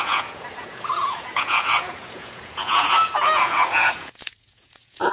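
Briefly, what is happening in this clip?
A series of different animal calls.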